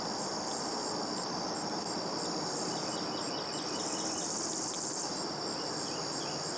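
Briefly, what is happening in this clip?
Steady high-pitched chorus of crickets and other insects.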